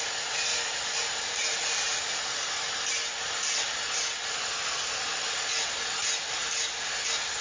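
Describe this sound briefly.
Electric angle grinder running, its abrasive disc grinding the steel pipe and flange of an exhaust test pipe to prep them for welding. A steady motor whine with repeated short, louder scraping bursts as the disc is pressed onto the metal.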